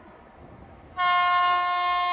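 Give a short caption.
WAP7 electric locomotive's horn giving five blasts as the train draws near, growing louder blast by blast.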